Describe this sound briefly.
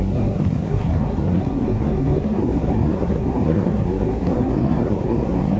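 Airbus A320 cabin noise during the landing rollout: a loud, steady low rumble of the engines and the wheels on the runway.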